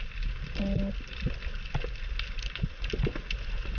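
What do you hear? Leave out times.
Underwater sound picked up by the camera: a steady crackle of fine clicks.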